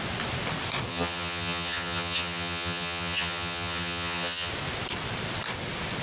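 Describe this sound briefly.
A person chewing a mouthful of raw crab-claw herb (rau càng cua) salad with small shrimp: scattered sharp, crisp mouth clicks and crunches, irregular.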